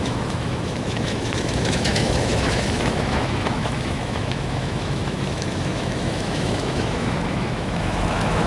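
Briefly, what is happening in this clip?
Heavy rain pouring onto a road, with wind gusting on the microphone and cars hissing through standing water as they pass.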